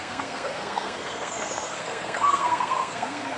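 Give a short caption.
Zebra doves (perkutut) cooing.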